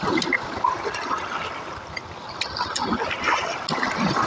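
Small sea waves washing and trickling over a pebble shore, with a few light clicks of a fork on a glass plate.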